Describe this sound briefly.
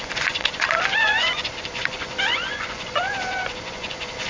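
Newborn Bichon Frisé puppies calling while they nurse.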